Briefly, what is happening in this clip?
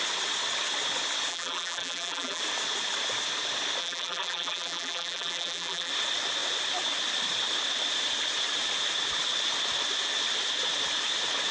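River water running steadily.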